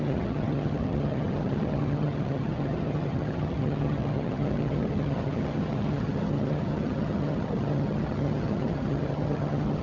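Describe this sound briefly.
A mountain stream in spate after heavy rain, its muddy floodwater rushing and churning over boulders in a loud, steady, unbroken rush.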